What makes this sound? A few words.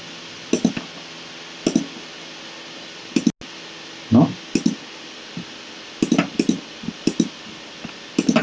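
keyboard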